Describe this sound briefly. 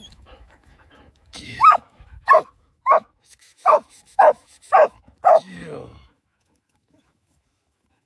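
Canine barking.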